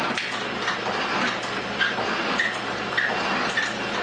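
Metal shaper cutting round bar, the ram stroking back and forth a little under twice a second with a click on each stroke. A short squeak comes with most strokes from the drive belt, which is starting to run up onto the lower pulley.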